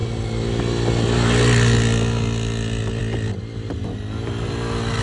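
Small youth ATV (quad bike) engine running steadily as it is ridden along a dirt track, a little louder about one and a half seconds in, with the sound changing abruptly a little past halfway.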